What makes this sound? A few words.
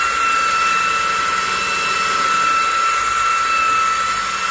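belt sander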